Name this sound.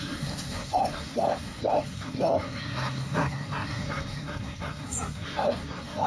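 dog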